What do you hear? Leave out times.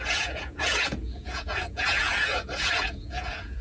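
Fine-tip liquid glue bottle scratching and rubbing along the edge of a paper page as glue is laid down, with paper handling.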